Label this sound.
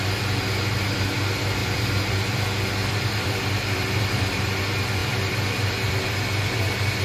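hum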